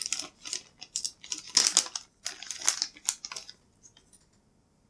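Plastic bait bag crinkling and rustling in the hands as a soft-plastic finesse worm is pulled out of it: a quick run of rustles for about three and a half seconds, then it stops.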